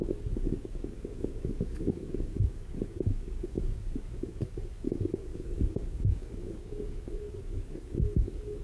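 Wind buffeting a phone's microphone: an irregular, muffled low rumble with soft thumps every second or so.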